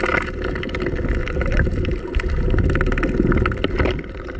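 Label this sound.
boat motor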